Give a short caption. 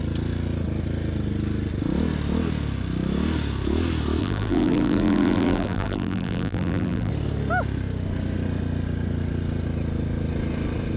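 Engine of a cheap 250cc Apollo dirt bike being ridden, its revs rising and falling over and over as the throttle is worked.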